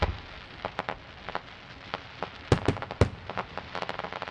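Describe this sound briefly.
Aerial fireworks shells bursting at a few hundred yards, the salutes coming through as small pops. A string of sharp bangs.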